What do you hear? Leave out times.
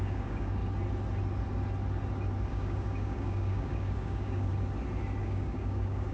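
Motorboat engine running under way, a steady low hum, with the rush of the churning wake.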